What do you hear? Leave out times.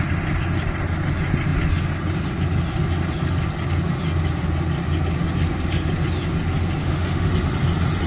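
Steady low drone of a rice combine harvester's engine running as it reaps.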